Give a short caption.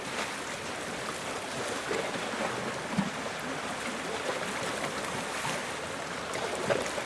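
Gentle ocean waves washing and lapping on the shore: a steady wash of water with small splashes.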